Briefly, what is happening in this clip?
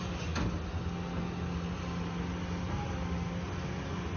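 Caterpillar 320E excavator's diesel engine running steadily while the machine crawls through deep mud.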